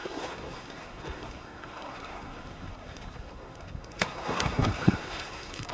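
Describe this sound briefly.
Wind gusting on the microphone.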